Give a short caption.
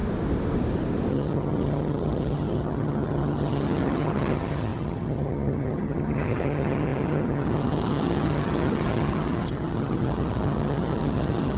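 Surf breaking and washing up a sandy beach close by, with wind buffeting the microphone.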